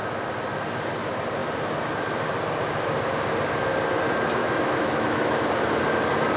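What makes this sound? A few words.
freight train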